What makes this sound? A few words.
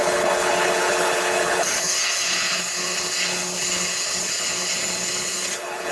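TIG welder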